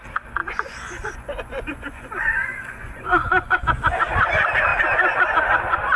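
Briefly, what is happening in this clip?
People laughing in repeated bursts, the laughs coming in quick pulses with short breaks between them.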